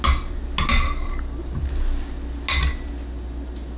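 Metal spoons clinking against ceramic soup bowls as soup is stirred and scooped up: three sharp clinks, each with a short ring.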